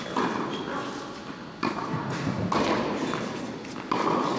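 Tennis balls struck with a racquet and bouncing on a hard indoor court during a forehand drill: several sharp knocks, the loudest spaced under a second to about a second and a half apart. Each rings on in the hall's echo.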